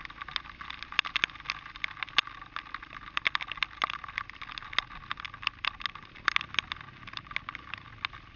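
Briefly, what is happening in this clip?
Dirt bike ride heard from a helmet camera: the engine muffled and indistinct under a constant, irregular rattle of clicks and knocks from the rough trail.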